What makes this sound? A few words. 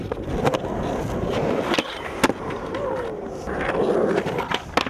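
skateboard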